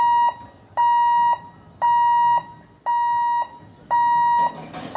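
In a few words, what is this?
level crossing alarm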